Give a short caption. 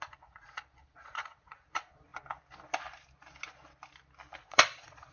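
Irregular plastic clicks, taps and rustling as a Rexus gaming headset is handled and its ear pads are fitted back onto the earcups.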